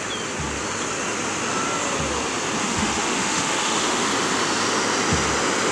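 Small waves washing and breaking on a beach, the surf noise swelling and easing, with a few short low thumps on the microphone.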